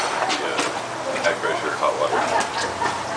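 Indistinct voices of people talking in the background, with scattered sharp knocks and clacks from work equipment being handled, about half a dozen over the few seconds.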